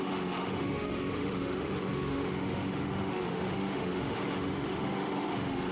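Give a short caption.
Walk-behind gasoline lawn mower engine running steadily under load while cutting grass.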